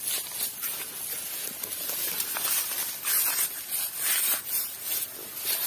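Dry, papery sheaths of cut banana trunks rustling and crackling as the trunks are handled and their outer layers pulled off, in irregular spurts with small clicks.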